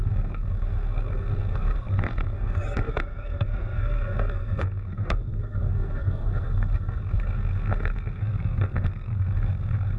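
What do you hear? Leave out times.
Wind buffeting the microphone of a riding mountain biker's camera, a steady loud rumble, with many sharp knocks and rattles from the bike over rough ground.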